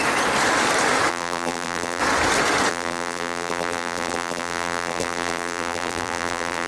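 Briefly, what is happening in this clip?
Large audience applauding steadily in a concert hall, a dense, sustained ovation at the close of the performance.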